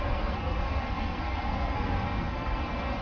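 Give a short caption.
Wind rushing over the microphone of a camera mounted on a hang glider in flight: a steady, buffeting low rumble with a constant humming drone over it.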